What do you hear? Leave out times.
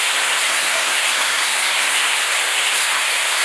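Steady, even hiss of water with no single events standing out.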